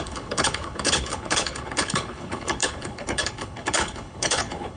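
Hydraulic floor jack being pumped by hand to raise a car, giving sharp metallic clicks and clanks about twice a second.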